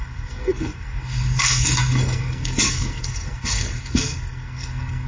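Wooden training spears clacking against each other and against shields during sparring: a handful of sharp knocks, the loudest about one and a half seconds in.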